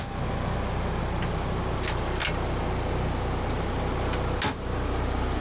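Steady low machinery hum from the running motorhome. Over it, a sharp click sounds just after the start and another near the end, with a couple of fainter ticks between, from the mirrored medicine cabinet doors being handled.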